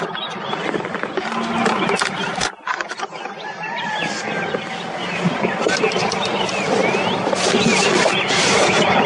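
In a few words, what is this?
birds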